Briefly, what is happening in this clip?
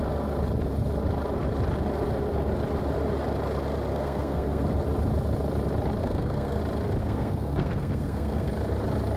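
AgustaWestland A109 military helicopter flying low overhead, a steady beat of its four-blade main rotor over the whine of its turbine engines, holding an even loudness.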